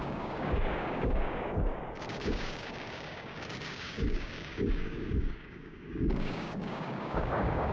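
A soundtrack of deep, irregular booming thuds, about nine in all and one every half second to a second, over a steady low rumble.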